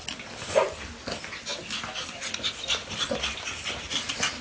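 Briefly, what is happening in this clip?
Adult pugs and black pug puppies playing, with faint quick, short breaths throughout.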